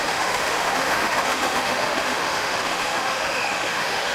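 Loaded tank cars of a long freight train rolling past on the rails: a steady, even noise of steel wheels running over the track.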